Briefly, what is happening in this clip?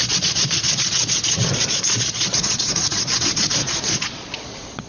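An orange abrasive pad rubbed by hand along a painted car axle halfshaft, scuffing its surface.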